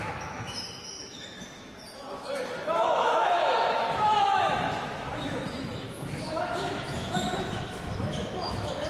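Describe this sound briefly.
A basketball being dribbled on a hardwood gym floor, with repeated bounces, mixed with players and coaches calling out during live play in an echoing gym.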